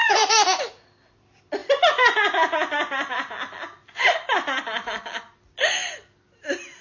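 A young child laughing in several bursts, quick pulsing runs of laughter with short breaths between, pausing for about a second near the start.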